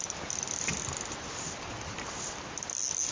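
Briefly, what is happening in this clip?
Fly reel's click drag buzzing in bursts as a hooked coho salmon runs and takes line.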